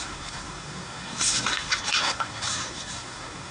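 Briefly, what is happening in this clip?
Scattered clicks and taps from someone working a laptop.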